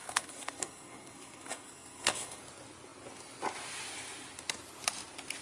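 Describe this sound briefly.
Scattered clicks and light knocks of a disassembled HP 15 laptop's plastic casing and hinges being handled.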